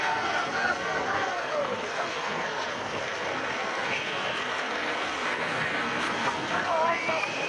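Steady crowd noise from spectators in a velodrome during a track cycling race, with individual voices shouting over the din. A long, high call is held near the end.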